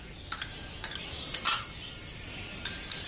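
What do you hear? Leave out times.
Small glass bowls clinking and knocking against a stone mortar and the worktop as dry ingredients are tipped in: about ten separate sharp clinks.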